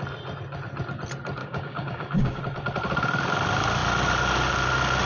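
1999 Hero Honda Splendor Plus single-cylinder four-stroke engine running just after starting, with its magneto flywheel spinning uncovered. It runs steadily with no tick, now that the flywheel plates that rubbed on the coil have been removed. A single sharp knock comes about two seconds in, and the engine grows louder from about three seconds in.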